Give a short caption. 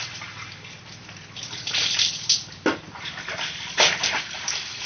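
Clothes being hand-washed in a basin of soapy water: irregular splashes and sloshing as the laundry is scrubbed and dunked, ending with water pouring off a garment lifted from the tub.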